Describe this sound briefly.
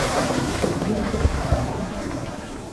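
Scuba divers dropping into the sea from a boat.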